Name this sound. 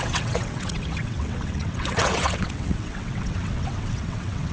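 sea waves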